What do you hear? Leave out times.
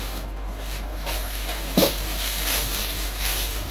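Plastic packaging bags rustling and crinkling as parts are handled in a cardboard box.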